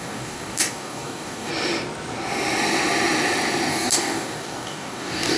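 Two sharp little metal clicks, about three seconds apart, from a small brass padlock cylinder being worked with picking tools in the hands, with slow, audible breaths through the nose in between.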